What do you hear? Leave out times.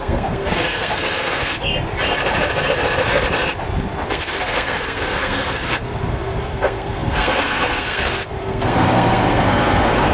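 Steel edges of a knife's handle tang being smoothed by abrasion.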